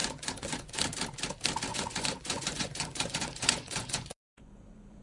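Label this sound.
clicking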